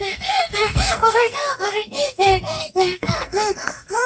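A child's high-pitched voice making a fast string of short, wordless syllables.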